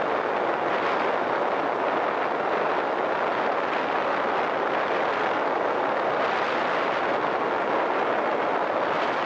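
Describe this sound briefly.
Steady, loud rushing of airflow over the onboard camera microphone of a Skywalker FPV model plane in flight.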